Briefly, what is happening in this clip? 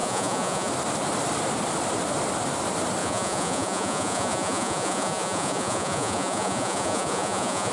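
Steady, unbroken rush of white water from the Manavgat Waterfall, a wide, low cascade with the river in powerful flow pouring over a broad rock ledge.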